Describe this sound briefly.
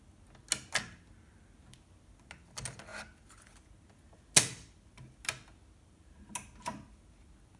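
Mechanical clicks and clacks of a 1978–79 Dual C 819 cassette deck being worked by hand: the eject key pressed and the cassette door opening, the cassette handled in the door.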